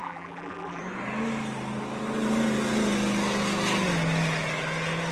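Pickup trucks drag racing, engines running hard at full throttle; the loud engine note holds steady, then steps down in pitch about four seconds in as a truck goes past.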